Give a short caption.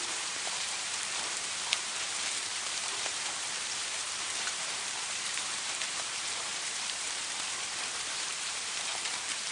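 Steady rain falling, an even hiss with scattered single drops ticking through it.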